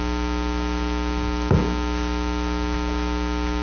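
Steady electrical mains hum, with one sharp thump a little under halfway through and a faint click near the end.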